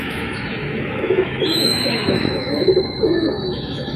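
Male highflyer pigeon cooing: a run of low, warbling coos starting about a second in. A thin, steady high whistle-like tone runs alongside from about one and a half seconds in.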